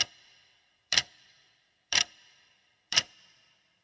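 A clock ticking at an even pace, one sharp tick about every second, each with a short ringing tail.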